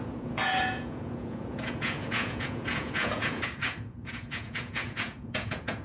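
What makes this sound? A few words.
grater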